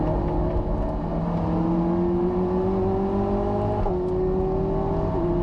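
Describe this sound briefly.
Alfa Romeo 4C's turbocharged four-cylinder engine heard from inside the cabin at speed on track, repeatedly revving up through the gears and dropping back in pitch at gear changes and under braking.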